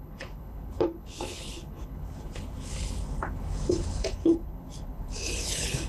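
Chalk drawn along a wooden set square on a chalkboard: about four short scraping strokes, with sharp taps and knocks as the chalk and the wooden ruler meet the board.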